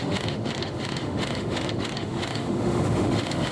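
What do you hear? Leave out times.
Heritage train passing at speed, hauled by Metropolitan Railway steam tank locomotive No. 1 with wooden-bodied carriages and an electric locomotive at the rear. Its wheels rumble and click over the rail joints, louder as the carriages go by.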